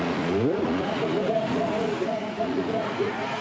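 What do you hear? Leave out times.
Several racing motorcycles on a dirt track, their engines revving hard, the pitch climbing and falling again and again as they accelerate and shift, overlapping one another.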